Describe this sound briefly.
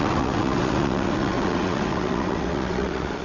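JCB backhoe loader's diesel engine working under load as the front bucket pushes soil, its pitch rising and falling as the throttle changes.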